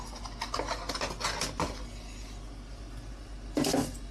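Trading cards and cardboard card boxes handled with gloved hands: several light clicks and taps in the first two seconds, then one louder short knock near the end.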